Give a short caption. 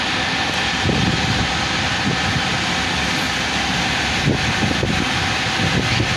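Bus terminal ambience: idling diesel buses and a steady mechanical hum, with a few brief low swells of engine noise as a bus moves across the forecourt.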